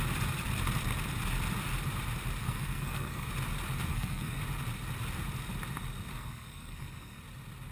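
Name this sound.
motorcycle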